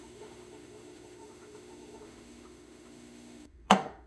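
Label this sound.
espresso machine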